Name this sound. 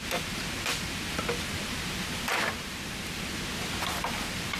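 tool strikes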